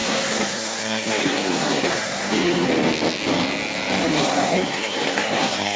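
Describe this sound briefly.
Several modified 125 cc four-stroke underbone motorcycles racing on a dirt track, their engines revving up and down over one another.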